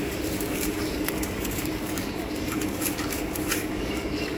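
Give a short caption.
Stray cats eating from foam trays, with scattered small clicks of food being chewed and trays being nudged, over a steady low hum of street background.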